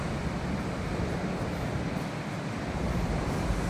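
Steady background noise of a factory workshop: an even hiss with a low rumble beneath it.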